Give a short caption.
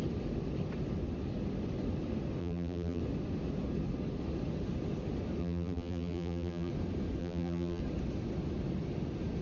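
Steady engine and airflow noise inside a jet airliner's cabin during the climb after takeoff, with faint steady hum tones over it.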